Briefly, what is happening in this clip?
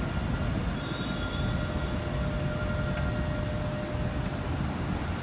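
Steady road traffic with cars passing, and a Dubai Tram running by on its rails.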